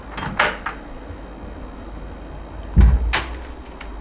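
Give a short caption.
Wooden wardrobe door and its cupboard lock being worked by hand.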